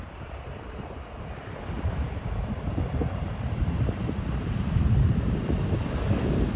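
Boeing 747-400ER's four jet engines rumbling on the landing roll just after touchdown, the roar growing steadily louder as the jet closes on the listener.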